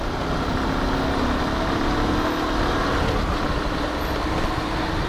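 Motorcycle engine running at a steady note while riding, under heavy wind rumble on the microphone; the engine pitch rises slightly about one and a half seconds in.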